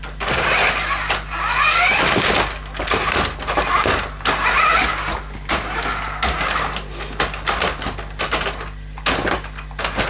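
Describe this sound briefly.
New Bright Ram RC monster truck's battery-powered electric drive motor and gears whining in repeated bursts, the pitch rising and falling with the throttle. Its rubber tyres knock and clatter over plastic bottle caps and plastic tubes.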